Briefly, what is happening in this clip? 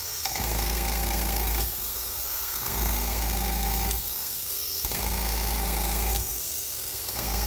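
Airbrush spraying paint in repeated passes.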